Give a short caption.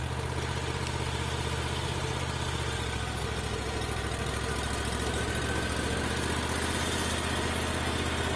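Wood-Mizer LT40 portable band sawmill's engine running steadily, its pitch shifting slightly a few times.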